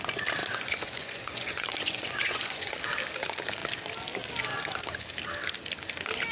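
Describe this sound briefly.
Batter-coated peanut and date balls deep-frying in hot oil.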